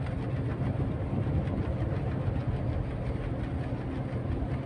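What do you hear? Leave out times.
A heavy engine running steadily: an even low rumble with a constant hum under a rushing noise.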